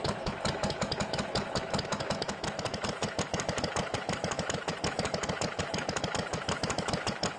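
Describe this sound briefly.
A 1937 Lister D single-cylinder petrol stationary engine running steadily alongside other old stationary engines, giving a fast, even beat of exhaust firing strokes.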